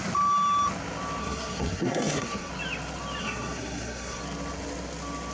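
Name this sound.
reversing alarm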